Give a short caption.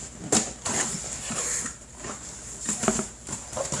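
Cardboard toy box being opened and handled: flaps pulled open and the box shifted and rubbed as hands reach in for the toy, with a couple of sharper knocks.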